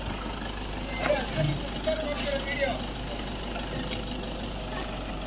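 Steady low hum of an engine running at idle, with a few voices talking briefly around the middle and a soft low thump about one and a half seconds in.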